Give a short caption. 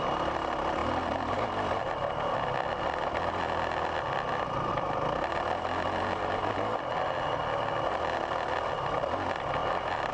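Dirt bike engine running steadily under load on a trail climb, heard loud and close from the bike carrying the camera, with a dense rushing noise over it; the bike is a 2014 Yamaha WR450F, a single-cylinder four-stroke.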